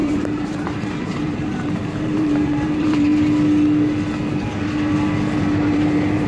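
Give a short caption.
Steady low hum of supermarket refrigerated display cases.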